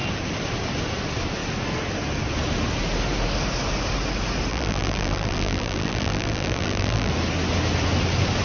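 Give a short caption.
Fast-flowing flash-flood water rushing as a steady noise, with a low rumble that swells and fades.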